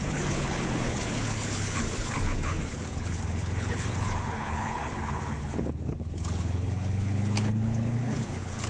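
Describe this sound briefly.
Subaru's flat-four engine heard from inside the cabin during an autocross run. It revs up and eases off again and again, its pitch rising and falling as the car accelerates and slows through the course.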